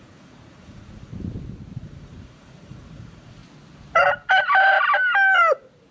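A rooster crows once, about four seconds in: a short first note, then a longer held note that falls away at the end. The crow is squeaky, which the owner wonders is down to a cold.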